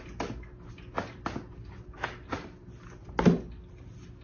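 A deck of tarot cards being handled and shuffled by hand: a string of short taps and slaps of the cards at uneven intervals, the two loudest a little past halfway and near the end.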